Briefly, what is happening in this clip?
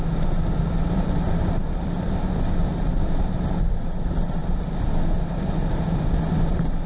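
Mercedes OM606 3.0-litre inline-six turbodiesel in a G-Wagon running at a steady cruise: a constant drone with an even hum, mixed with wind and road noise.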